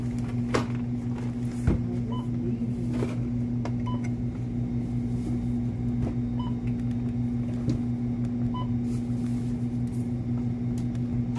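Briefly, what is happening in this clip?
A steady low electrical hum throughout, with about six short, faint beeps from a checkout barcode scanner as items are rung up, and scattered light clicks and rustles.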